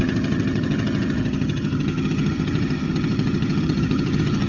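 Echo HC-1500 hedge trimmer's small two-stroke engine idling steadily, its idle speed being turned up slightly at the carburetor to about 3,100 rpm: the idle was a little low and is being brought to the roughly 3,000 rpm spec.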